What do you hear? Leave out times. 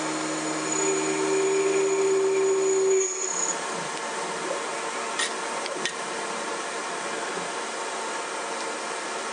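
Denford Orac CNC lathe running, its tool turning a 6082-T6 aluminium bar down in shallow passes: a steady mechanical whirr.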